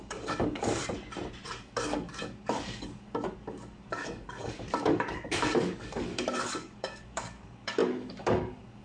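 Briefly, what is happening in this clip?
Irregular clinks, knocks and scraping as blended mushroom sauce is tipped and scraped out of a blender jar.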